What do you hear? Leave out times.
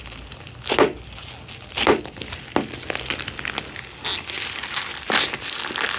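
Hands squeezing, poking and stretching glossy slime, giving an irregular string of sharp sticky pops and crackles, some single loud clicks, others in quick clusters.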